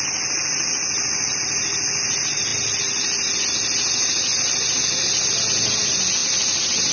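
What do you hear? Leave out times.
Richpeace automatic industrial sewing machine running non-stop, its sewing head stitching at speed, heard as a steady high-pitched hiss and whir over a faint low hum.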